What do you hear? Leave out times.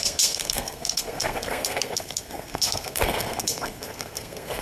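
Dry dead twigs and small deadfall branches snapping as they are broken off by hand: a rapid, irregular run of sharp cracks with brush rustling in between.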